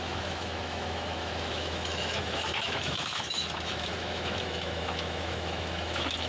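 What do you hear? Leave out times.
Bobcat skid-steer loader's diesel engine running steadily alongside a garbage truck's engine.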